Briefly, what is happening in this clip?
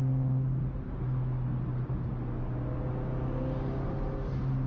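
Nissan S13's big-turbo SR20DET four-cylinder, heard from inside the cabin under way. Its pitch climbs through two pulls with short dips at the gear changes, and each pull carries a rushing turbo hiss.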